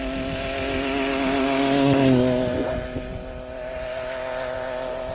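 100cc two-stroke motorised-bicycle engine running at speed as the bike rides past. It grows louder to a peak about two and a half seconds in, where its pitch drops slightly as it passes, then carries on at a lower level.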